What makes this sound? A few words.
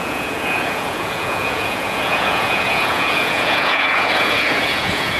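jet aircraft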